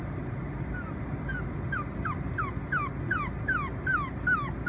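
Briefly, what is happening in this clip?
Steady low car road rumble inside the cabin.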